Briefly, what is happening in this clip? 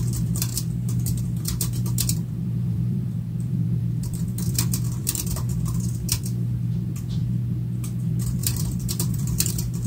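Typing on a computer keyboard.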